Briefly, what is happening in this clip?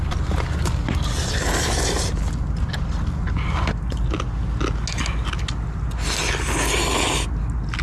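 Footsteps crunching on gravel with scattered sharp clicks, over a steady low rumble.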